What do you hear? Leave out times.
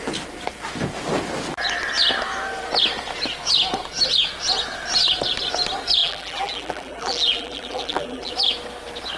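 Small birds chirping over and over outdoors.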